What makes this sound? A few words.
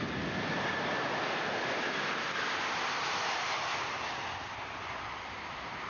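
jet airliner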